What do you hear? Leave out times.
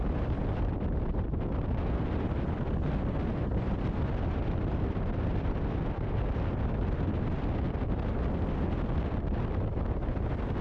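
Wind buffeting the microphone over the steady rush of bow spray and water along the hull of a 60-foot Symbol motor yacht running through choppy seas.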